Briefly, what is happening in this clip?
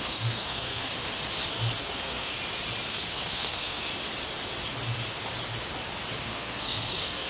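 Steady high-pitched chorus of insects in forest undergrowth, faint throughout.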